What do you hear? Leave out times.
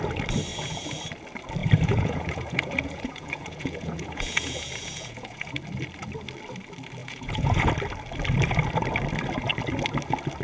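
Scuba regulator breathing underwater: a short hissing inhale through the regulator.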